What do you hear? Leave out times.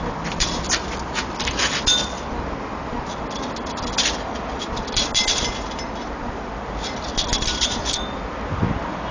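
Irregular sharp metallic clicks and clacks, some ringing briefly, from handling an antique cast-iron Singer sewing machine head and a steel tape measure.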